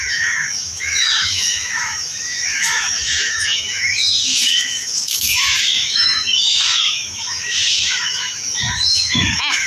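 Common hill myna giving soft scattered chirps and whistles, with one louder, harsher call about nine and a half seconds in.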